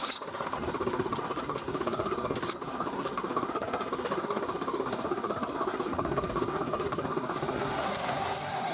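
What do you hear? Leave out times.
Farm tractor diesel engines running steadily with a rattling beat.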